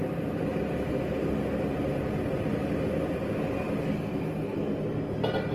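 Gas wok burner running with a steady roar. About two thirds of the way in, a short metal clank as the steel wok is set back down on the burner.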